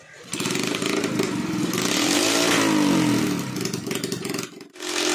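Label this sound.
motorcycle engine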